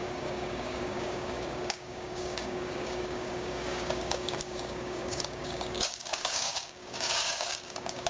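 Handling noise from a rifle on a polymer bipod being moved by hand: light clicks and taps, then louder rustling scrapes a little past the middle and again near the end, over a steady low hum.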